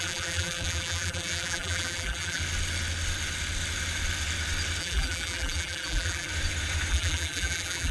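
Sport-fishing boat's engines running steadily under way: a constant low drone with the rush of wake and wind over it.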